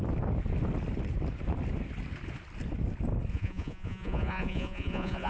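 Wind buffeting the microphone on a small open fishing boat: a heavy, uneven rumble throughout, with a voice briefly near the end.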